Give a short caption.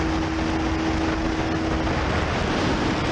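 Motorcycle engine running hard at high revs, with wind rushing over the microphone.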